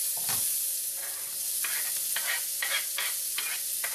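Sliced mushrooms sizzling steadily in a frying pan as chopped onion is pushed in and stirred with a wooden spoon. The spoon gives a run of short knocks and scrapes, mostly in the second half.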